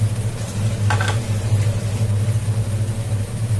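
Sliced onions frying in oil in a pot, a soft sizzle with ginger paste just spooned in, over a steady low hum. One short tap, likely the spoon against the pot, comes about a second in.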